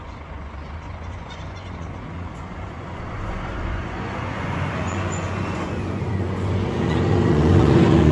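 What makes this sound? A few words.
freight train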